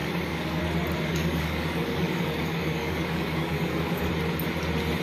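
A steady mechanical hum with a rushing, airy noise over it, unchanging throughout, with no separate knocks or clicks.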